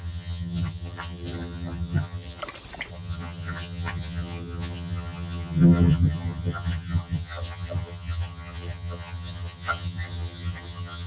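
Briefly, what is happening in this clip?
Doberman puppy lapping and slurping at the water spraying from a garden hose nozzle: a steady hiss of running water broken by many small wet clicks.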